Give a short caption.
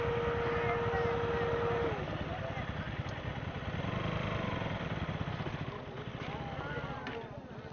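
Royal Enfield Himalayan's single-cylinder engine running as the bike is ridden slowly, with a steady whine over the rumble.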